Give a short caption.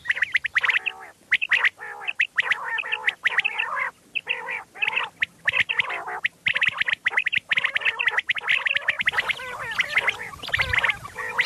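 Common quail calling: a rapid, chattering string of short notes in quick runs, broken by brief pauses.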